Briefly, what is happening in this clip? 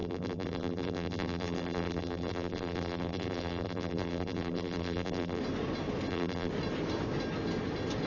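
A Providence & Worcester passenger train rolling past: the coaches' wheels on the rails make a steady rumble.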